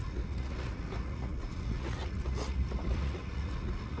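Steady low rumble of a small fishing boat at sea, with wind on the microphone and a few light knocks.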